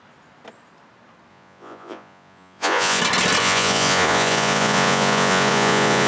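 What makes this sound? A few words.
lawn tractor engine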